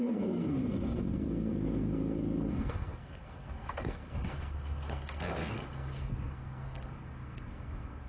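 Sport motorcycle engine winding down, its pitch falling steadily as the bike slows, then idling low from about two and a half seconds in, with two sharp clicks near the middle.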